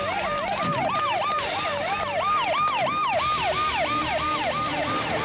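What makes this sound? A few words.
police siren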